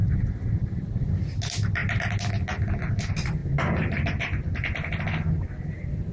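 A puppy's claws clattering on a tiled floor as it scrambles about: two runs of rapid clicks and rattles, starting about one and a half seconds in, with a louder knock partway through. A low steady hum runs underneath.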